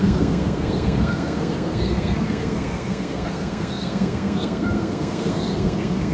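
Birds chirping here and there, short scattered calls over a steady low outdoor rumble.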